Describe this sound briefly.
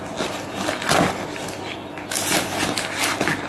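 Cardboard takeaway boxes and a paper food wrapper being handled.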